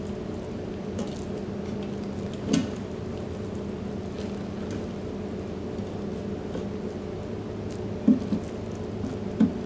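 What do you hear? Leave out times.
Silicone spatula stirring and turning cooked rice and chicken in a stainless-steel Instant Pot inner pot: soft squishing scrapes with a few knocks of the spatula against the pot.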